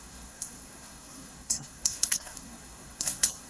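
A dozen or so light, scattered clicks from a computer's mouse and keyboard being worked, some in quick pairs, over a faint steady low hum.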